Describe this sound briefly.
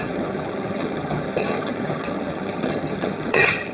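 Metal cocktail shaker tins and glasses clinking and knocking during bar flair.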